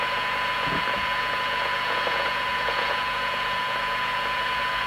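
A DNT M40 FM CB radio's speaker plays a signal generator's steady test tone in the middle of receiver hiss. This is a weak 0.3 microvolt signal, used while the receive coils are peaked for best SINAD.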